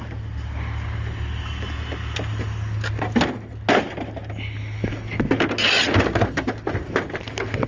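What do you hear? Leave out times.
Idling pickup truck engine with a steady low hum under sharp knocks and clatter from hard plastic items, among them a CRT computer monitor, being handled and loaded into the cab.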